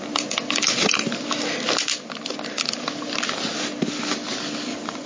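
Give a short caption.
Hard plastic clicks and rustling as a hand handles a Hasbro i-Cat robot cat toy, lifting its head and pressing its reset button with a pen.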